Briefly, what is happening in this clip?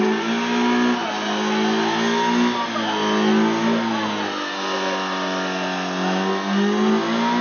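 Car engine revving hard at high rpm during a burnout, with the hiss of spinning, smoking tyres.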